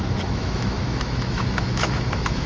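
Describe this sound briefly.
A steady low outdoor hum with a faint droning tone underneath, over which come scattered light clicks and taps of hands fitting a battery and its leads into the nose of a foam RC airplane.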